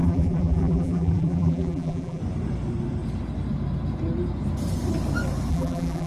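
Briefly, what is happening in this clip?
City bus running, heard from inside: a steady low rumble of engine and road.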